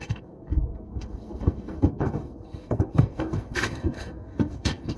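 Irregular knocks and clatter of grill parts being handled and fitted during assembly, getting busier and louder from about two seconds in.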